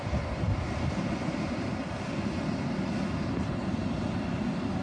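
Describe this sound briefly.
A Class M10A diesel locomotive's engine idles steadily while it is turned on a hand-pushed turntable.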